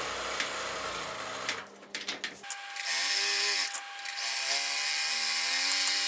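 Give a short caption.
Sewing machine on a quilting frame stitching.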